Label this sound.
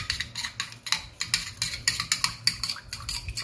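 utensil on bowl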